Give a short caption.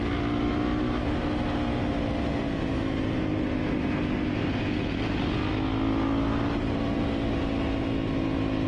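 Red supermoto-style dirt bike's engine running under way, its pitch rising and falling repeatedly with the throttle through the bends, with several short dips. A steady low rumble of wind on the microphone runs underneath.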